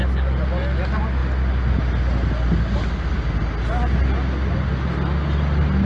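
A vehicle engine idling steadily under the talk of several people nearby, who are not clearly understood.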